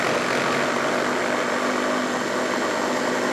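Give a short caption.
One-handed cordless reciprocating saws, a brushless Bauer and a Ryobi, running at full speed and sawing down through a wooden board under a 7.5 lb hanging weight.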